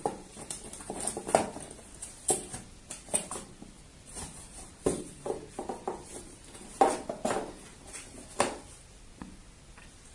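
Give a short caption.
A cat pawing and clawing at a cardboard box toy with holes in its lid: irregular taps, knocks and scratching on the cardboard.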